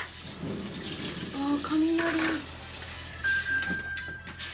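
Kitchen tap running a steady stream of water into a sink.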